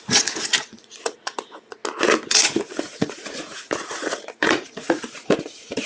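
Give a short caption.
Cardboard trading-card boxes being handled and opened on a wooden desk, with plastic wrap crinkling: irregular short rustles, scrapes and knocks of cardboard.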